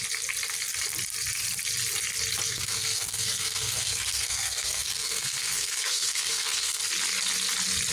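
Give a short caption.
Pieces of dried pangasius fish sizzling as they fry in oil in a small pan, a steady hiss that grows louder.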